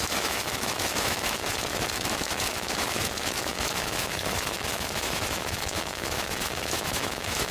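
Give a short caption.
Heavy rain falling steadily on forest leaves, an even hiss full of close drop hits.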